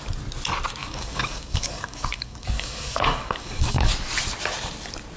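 Gum chewing close to the microphone: small wet clicks and smacks. Two much louder thumps come about three and three and a half seconds in, as the paper word-search book is moved.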